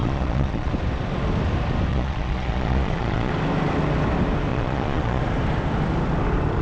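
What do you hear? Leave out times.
Motor scooter riding on a road, its engine running under a steady rumble of wind and road noise on the camera.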